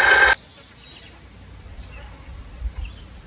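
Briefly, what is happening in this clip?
A steady, ringing mechanical whine comes in three bursts.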